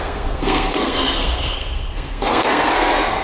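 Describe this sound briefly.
Squash rally: the hard rubber ball is struck by rackets and smacks off the court walls.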